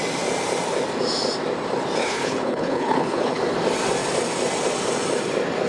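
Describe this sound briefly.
Steady mechanical running noise, with a faint high whine in places.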